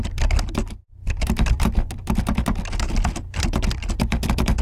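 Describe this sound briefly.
Steady typing on a Matias Quiet Pro keyboard: a fast run of keystrokes on its quiet, dampened Matias Alps switches, broken by a few brief pauses.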